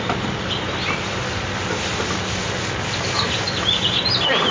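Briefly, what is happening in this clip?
Paper towel being rubbed over a sanded wooden tabletop wet with soapy water, wiping off the sanding dust: soft rubbing with several runs of quick scratchy strokes.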